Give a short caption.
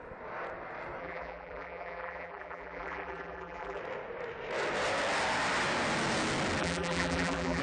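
Eurofighter Typhoon's twin EJ200 turbofan jet engines, a continuous rumbling jet noise that swells and fades as the fighter climbs and loops.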